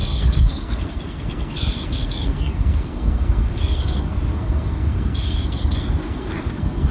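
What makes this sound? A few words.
bird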